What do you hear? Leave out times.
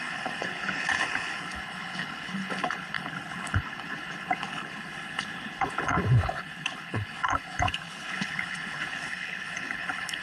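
Underwater ambience through a dive camera's housing: a steady hiss with scattered sharp clicks and crackles.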